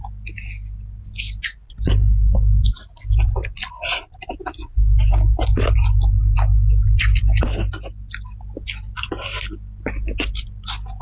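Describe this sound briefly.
Close-miked chewing and lip-smacking of people eating spicy fried flat rice noodles (kwetiau goreng) with fried eggs, in many irregular wet clicks and smacks.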